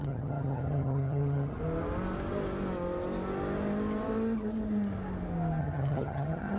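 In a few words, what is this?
car engine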